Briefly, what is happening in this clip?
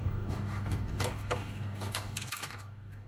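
Plastic front panel of a Commodore 128D case being worked loose and lifted away.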